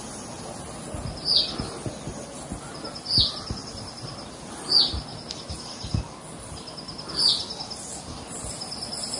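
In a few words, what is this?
bird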